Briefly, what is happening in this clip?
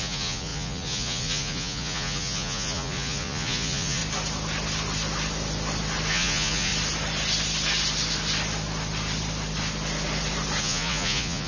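Ford GPW's four-cylinder flathead engine idling steadily.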